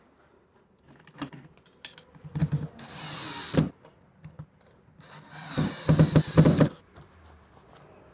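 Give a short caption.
Cordless drill driving a long wood screw through a kayak rack bracket into a wall stud.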